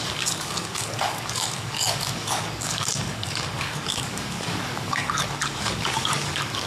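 People chewing and biting raw cucumber close to the microphone: irregular crisp crunches scattered through, with no talking.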